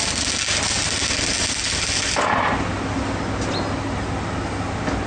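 Electric welding arc crackling rapidly, as the overplate is spot welded to the steel hull, stopping about two and a half seconds in with a short rush of noise. A low steady hum runs underneath.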